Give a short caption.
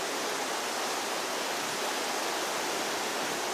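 Steady roar of a big whitewater rapid on a large river: Lava Falls on the Colorado River, crashing waves and surging water.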